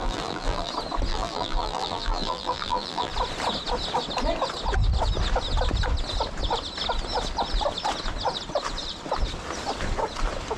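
Chickens clucking in a rapid run of short repeated notes, about four a second, easing off near the end. A low thump about five seconds in.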